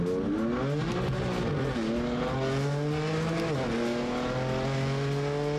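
BMW F80 M4's twin-turbo straight-six accelerating hard, heard from inside the cabin. The engine note climbs steadily and drops back at each quick upshift, about every two seconds, as the car pulls through the gears.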